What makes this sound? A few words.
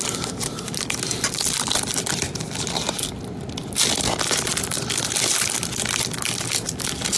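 foil wrapper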